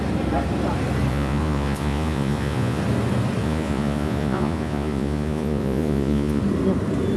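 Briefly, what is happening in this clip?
Street traffic: cars running along a city road.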